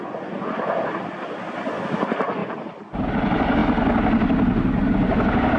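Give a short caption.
CH-47 Chinook tandem-rotor helicopter flying past, its engines and twin rotors making a loud, steady drone.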